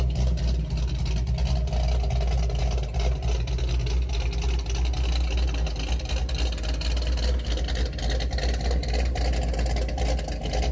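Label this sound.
car exhaust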